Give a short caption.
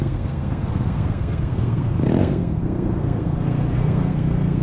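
Motor vehicle engines running over a steady low rumble, rising and falling in pitch several times as they rev or pass.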